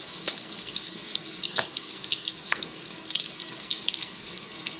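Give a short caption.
Chicken and chorizo bilbao boiling in broth in a pan, the liquid bubbling with a steady hiss and scattered sharp pops.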